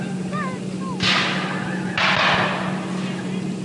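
Black-powder gunfire: a duller report about a second in, then two sharp cracks in quick succession a little after two seconds, the second the loudest, each trailing off with an echo.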